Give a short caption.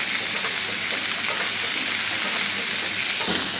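Pieces of meat sizzling steadily in hot oil on a steel griddle plate.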